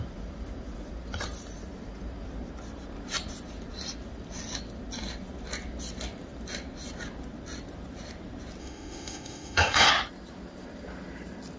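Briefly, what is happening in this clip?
A chef's knife cutting avocados on a wooden cutting board.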